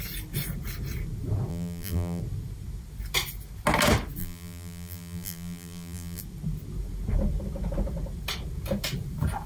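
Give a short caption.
Hand tools handled on a wooden desk: faint scattered clicks and taps.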